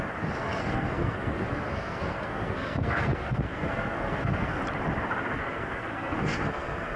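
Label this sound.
wind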